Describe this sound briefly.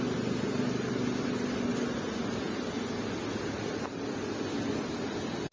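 Steady rush of a shallow river flowing over rocks.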